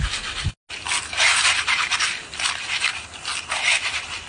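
Crisp fried ash plantain chips rustling and crackling as a hand tosses them in a clay pot, in uneven bursts of dry rattling. A short low rumble at the start cuts off abruptly just before a second in.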